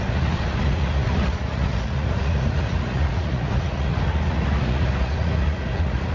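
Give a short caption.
Freight cars of a Union Pacific manifest train rolling past: a loud, steady rumble of steel wheels on rail.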